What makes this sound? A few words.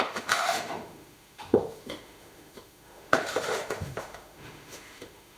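dishes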